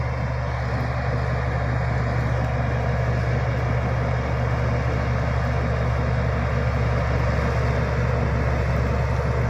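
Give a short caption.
Shantui crawler bulldozer's diesel engine running under load as it pushes soil and brush, growing louder as it nears.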